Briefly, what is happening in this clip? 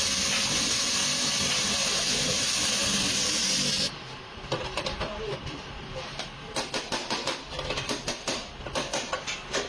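Auto body repair workshop sounds: assorted knocks.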